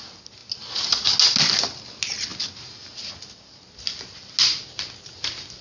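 Handling noise from a phone being moved about: rustling and a few sharp knocks, with the loudest about one and a half seconds in and about four and a half seconds in.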